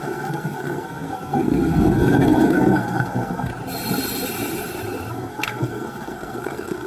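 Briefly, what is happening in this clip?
Underwater recording of a diver propulsion scooter's motor whining steadily.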